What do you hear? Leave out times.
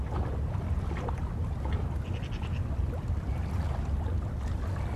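Wind rumbling on the microphone over choppy estuary water, with small waves lapping and splashing at the shore.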